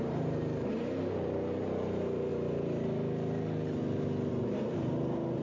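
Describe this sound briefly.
Engines of lifted Chevy mud trucks running and revving as they drive through the river.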